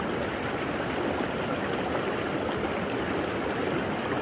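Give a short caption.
Steady rush of running water, like a flowing stream.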